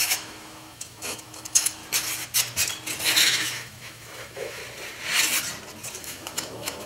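Foam blocks being handled and slid across the plastic table of a hot-wire foam cutter: short, soft rubbing and scraping strokes with a few light taps as pieces are picked up and set down.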